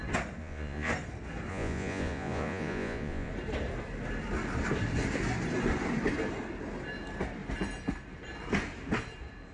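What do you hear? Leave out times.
Covered hopper freight cars rolling past on jointed track, wheels clattering and clicking over the rails.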